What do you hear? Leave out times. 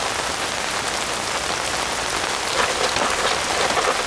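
Steady rain falling.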